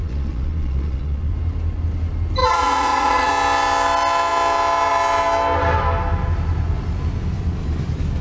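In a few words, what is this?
train horn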